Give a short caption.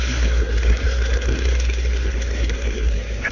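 Kart's two-stroke engine running hard, its pitch falling and rising as it slows and picks up through corners.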